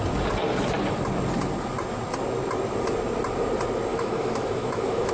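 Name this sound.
turn signal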